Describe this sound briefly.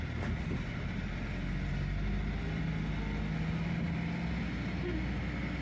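A motor vehicle running.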